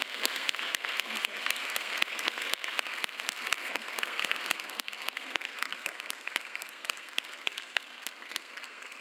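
A small audience applauding, with separate hand claps standing out; the applause slowly dies down.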